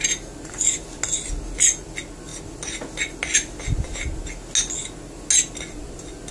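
Metal spoon stirring ground spices on a ceramic plate: irregular light scrapes and clinks of spoon against plate, the sharpest about four and a half seconds in.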